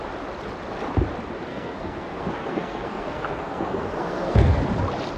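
River water rushing past a kayak as it runs down a shallow riffle, with a few low thumps, one about a second in and several near the end.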